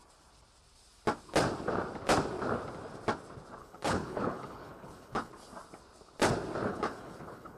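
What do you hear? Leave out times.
A 20-shot, 25 mm firework cake firing shot after shot.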